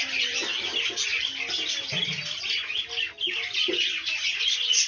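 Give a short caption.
A crowd of caged budgerigars and other small aviary birds chirping and chattering constantly, many calls overlapping.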